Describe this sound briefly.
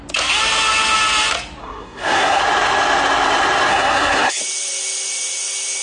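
Bench drill press running steadily as its bit drills into a small PVC block.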